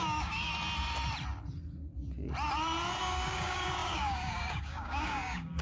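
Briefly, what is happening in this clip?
RC model excavator's small electric motors whining as they drive the boom and arm, in three bursts with the pitch bending as each starts and stops.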